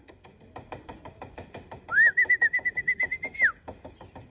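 A person's warbling trill whistle, used to call racing pigeons down to the loft. One whistle trails off right at the start; a second comes about two seconds in, rising, held with a fast flutter for about a second and a half, then falling away. Light clicks run underneath.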